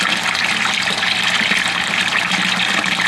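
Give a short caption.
Water steadily splashing and trickling into a tilapia tank, the flow that keeps the water oxygenated, with small splashes from the tilapia feeding at the surface.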